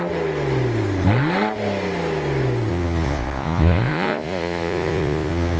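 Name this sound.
car exhaust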